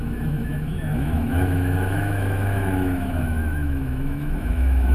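Car engine revving at a standstill, its pitch rising and falling over a steady deep idle rumble, with the low rumble getting stronger near the end.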